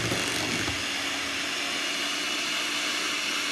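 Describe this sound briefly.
Electric hand mixer running with its beaters churning sweet potato pie filling in a bowl.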